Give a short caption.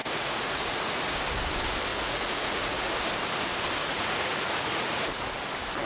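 A short cloth rustle and two sharp clicks.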